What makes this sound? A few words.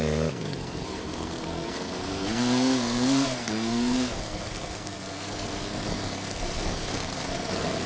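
ATV engine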